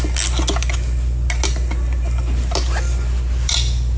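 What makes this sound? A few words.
ratchet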